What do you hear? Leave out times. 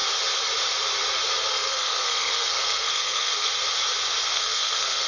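Sawmill band saw cutting lengthwise through a teak beam: a steady, loud, high-pitched hiss of the blade running in the wood.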